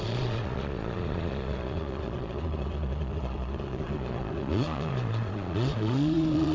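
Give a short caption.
Yamaha Banshee YFZ350 quad's two-stroke twin engine being ridden hard, revving up and falling back again and again with the throttle and gear changes.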